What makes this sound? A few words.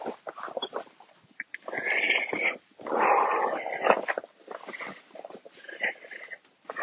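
breathing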